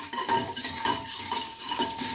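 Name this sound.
spatula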